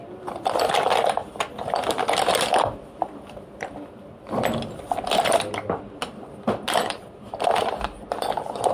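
Small makeup items and their cases being handled and rummaged through: clusters of clicks, clinks and rustling, with a short pause a little before the midpoint.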